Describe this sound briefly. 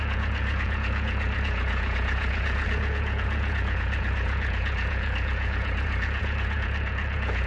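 Case 580 backhoe's engine idling steadily and loudly.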